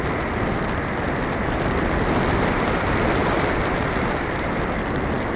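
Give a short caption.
Steady rushing wind noise from air streaming over the microphone of a camera carried on an RC glider in flight.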